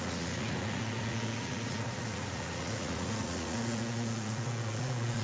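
Hitachi Zaxis 520LCH demolition excavator running under load: its diesel engine and hydraulics give a steady, deep hum as the long-reach boom is raised.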